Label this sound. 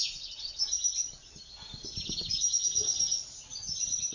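finch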